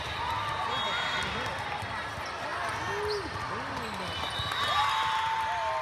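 Indoor volleyball rally in a large, echoing gym: ball hits and short calls and shouts over the chatter of a busy hall. About four and a half seconds in, a long cheer rises as the team wins the point.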